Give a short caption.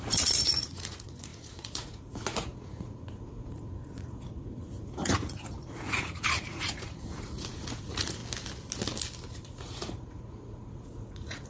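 A person crunching and chewing Cheetos close to the microphone, in scattered bites.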